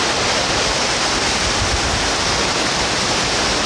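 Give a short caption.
Sea waves washing steadily against a rocky shore, a continuous hiss of surf.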